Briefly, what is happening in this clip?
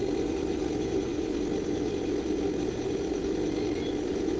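Steady low mechanical hum that does not change.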